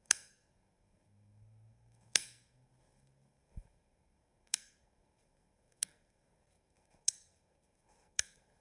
Sound effects > Objects / House appliances
Lamp Switch easy Recorded that sound by myself with Recorder H1 Essential / in office